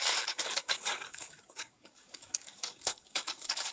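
Grey plastic postal mailer bag crinkling and rustling as it is handled and pulled open by hand. The rustle comes in fits, with a short lull about two seconds in, then scattered crackles and clicks.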